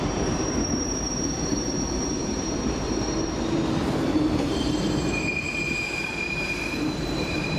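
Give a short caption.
Thalys high-speed trainset moving slowly along a curved track, its wheels squealing in several high, shifting tones that come and go over the low rumble of the running gear.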